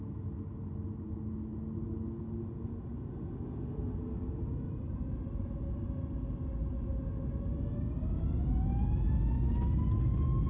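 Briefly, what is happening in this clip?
Boeing 737 MAX 9's CFM LEAP-1B jet engines heard from inside the cabin, first running steadily at low power with a rumble.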